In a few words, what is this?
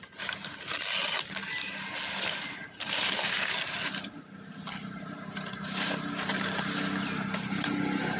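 plastic bag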